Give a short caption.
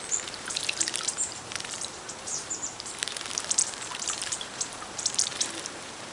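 Small songbirds bathing in a stone birdbath: light splashing and dripping water with frequent high, thin chips and twitters.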